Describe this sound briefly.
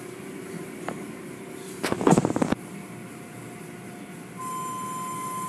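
Automatic tunnel car wash running.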